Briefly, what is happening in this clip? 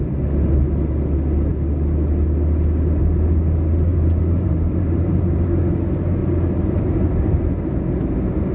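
Car driving.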